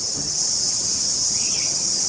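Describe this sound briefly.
Steady, high-pitched insect chorus, with scattered short chirps over it.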